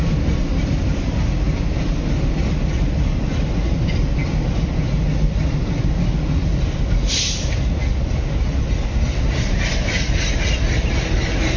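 Broad-gauge passenger train hauled by a WDM3A diesel locomotive, heard from on board as it runs along the track: a steady rumble, with a brief hiss about seven seconds in and a light rhythmic clatter of the wheels over the rails near the end.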